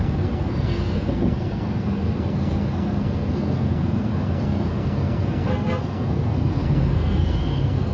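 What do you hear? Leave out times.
City bus running, heard from inside the passenger cabin: a steady engine and road rumble, with a few short bursts of hiss.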